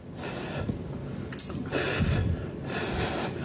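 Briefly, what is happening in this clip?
A person eating hot instant noodles: slurping and chewing in irregular bursts, with a metal fork and spoon scraping and clinking against the bowl, and some breathing through the nose.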